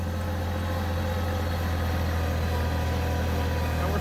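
Kioti CK2610 compact tractor's three-cylinder diesel engine running at full throttle on its stock fuel-screw setting, lugging under load on a steep uphill as its revs sag.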